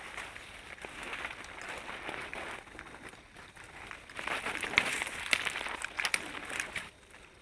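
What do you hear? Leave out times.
Footsteps crunching through dry leaf litter and branches brushing against clothing as a person pushes through dense undergrowth, in uneven swells.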